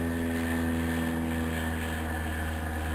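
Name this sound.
engine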